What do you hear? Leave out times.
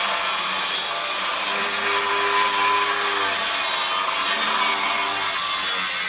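Makita angle grinder with an abrasive cut-off disc cutting lengthwise through a steel chainsaw guide bar: a continuous loud grinding screech, the motor's pitch wavering as the disc bites.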